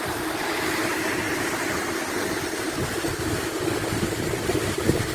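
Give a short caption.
Paddlewheel aerators churning pond water: a steady rushing wash with a constant low hum, and irregular low thumps of wind on the microphone.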